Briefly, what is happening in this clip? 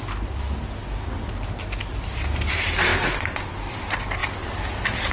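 Comic book pages being turned by hand: paper rustling with a series of short crisp flicks and taps.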